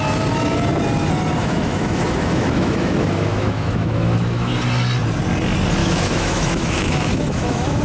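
Road traffic and a vehicle engine heard from inside a moving vehicle on a busy street, with a steady low drone that swells in the middle.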